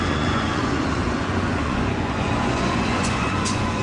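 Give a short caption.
Road traffic passing: a steady rumble and hiss of vehicles driving by.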